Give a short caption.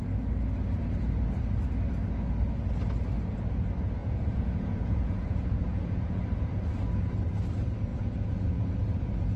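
Steady drone of an intercity coach's engine and tyres, heard from inside the cab while cruising on a highway, with a faint steady whine and a few light knocks.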